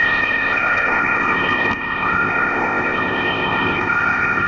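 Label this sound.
ambulance siren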